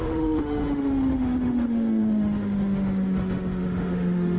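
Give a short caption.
2014 Kawasaki ZX-10R's inline-four engine heard from onboard at track speed, over steady wind rush.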